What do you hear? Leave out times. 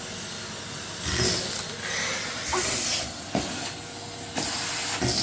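Henry vacuum cleaner running with a steady hiss of rushing air, surging louder now and then as the wand moves, and a few sharp knocks of the metal wand against the floor.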